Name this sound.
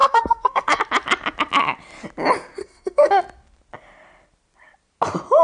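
laughter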